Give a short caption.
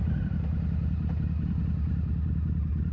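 Harley-Davidson V-Rod Muscle's liquid-cooled V-twin running through Vance & Hines slip-on mufflers with the catalytic converters removed.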